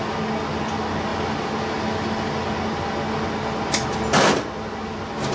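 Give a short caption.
Steady mechanical hum with a few held tones, from a fan or machine running in a workshop.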